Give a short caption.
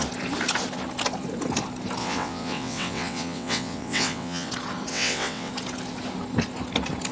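Several people eating rice and curry by hand: chewing, and food being mixed and scooped on plates, with many short clicks and taps scattered throughout. A steady low hum runs underneath.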